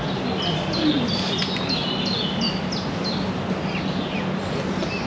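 A songbird singing a quick series of short, high chirps, most of them in the first half and fewer after, over a steady low hum and outdoor background noise.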